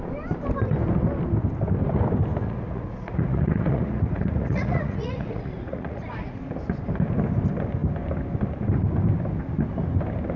São Jorge de Arroios, Portugal - Fireworks in Lisbon - new year 2014
new year 2014, lisbon, fireworks, people yelling, recorder H4n